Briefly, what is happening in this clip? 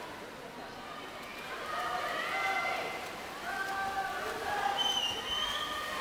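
Spectators shouting and cheering over the splashing of backstroke swimmers.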